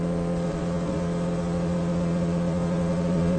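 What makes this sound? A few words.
mains hum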